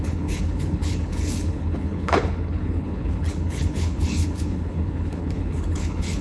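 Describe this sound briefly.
A hand blade shaving thin slices off a fresh cucumber in quick, crisp, irregular strokes, over a steady low hum.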